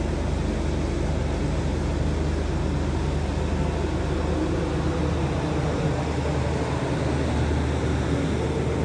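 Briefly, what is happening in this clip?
State Railway of Thailand passenger train rolling slowly past along the platform: a steady rumble of wheels and running gear over a deep, continuous drone.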